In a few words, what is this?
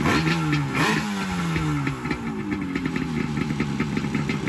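jet ski engine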